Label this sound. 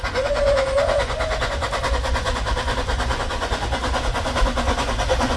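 steam train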